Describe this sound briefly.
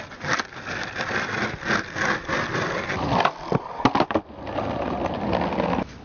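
Skateboard wheels rolling over rough asphalt with a gritty rumble, broken by a series of sharp clacks as the tail pops and the board lands during flip tricks.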